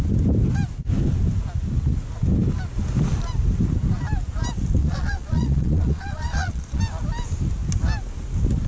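A flock of Canada geese honking: many short, arched calls overlapping, busiest from about halfway in. Underneath is a low, gusty rumble of wind on the microphone.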